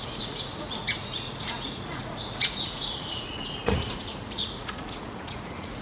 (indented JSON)
{
  "title": "Shuishang Ln., 桃米里, Puli Township - Bird sounds",
  "date": "2016-04-19 07:08:00",
  "description": "Bird sounds, Traffic Sound, In the woods\nZoom H2n MS+XY",
  "latitude": "23.94",
  "longitude": "120.92",
  "altitude": "555",
  "timezone": "Asia/Taipei"
}